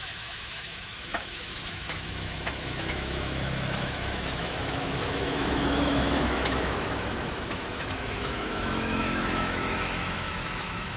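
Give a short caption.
Sliced onions sizzling on a hot flat-top griddle while a metal spatula stirs and scrapes them across the steel, over a steady low rumble.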